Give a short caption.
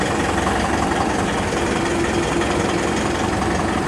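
Truck engine running steadily to drive the hydraulics of a Karba 14-metre truck-mounted folding aerial platform as its boom raises the basket.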